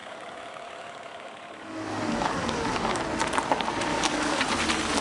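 Mercedes M110 straight-six engine with K-Jetronic fuel injection idling steadily after a hot start, running fine on new fuel injectors. About two seconds in, a louder sound with a low hum, steady tones and many sharp clicks takes over.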